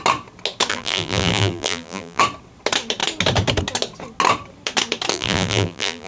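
Several people in nitrile gloves tapping and clapping at a lab bench, with plastic bottles knocking on the benchtop: a rapid, uneven patter of sharp taps and knocks.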